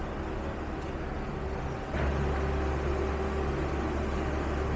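Low, steady rumble of a motor vehicle, growing louder and deeper about two seconds in.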